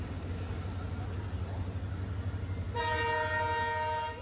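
A train horn sounds about two and a half seconds in: several tones at once, held for under two seconds, over a steady low rumble of trains at the platform.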